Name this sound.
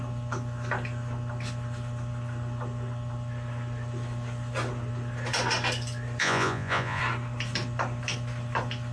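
drill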